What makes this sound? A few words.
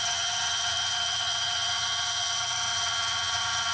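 friction test rig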